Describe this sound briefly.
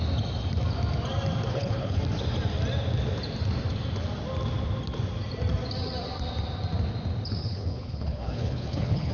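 Basketballs bouncing and being passed on a hardwood gym floor in an echoing hall, with a steady clatter from several balls at once and players' voices in the background.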